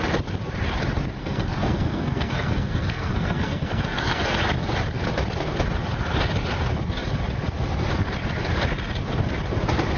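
Passenger train carriage running along the track, a steady rumble of wheels on rails, with wind buffeting the microphone held out of the open carriage window.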